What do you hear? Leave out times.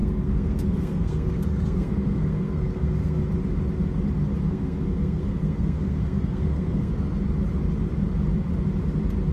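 Steady low rumble and hum of cabin noise in an Airbus A319-131 taxiing on its idling IAE V2500 engines, with a faint steady tone above the rumble.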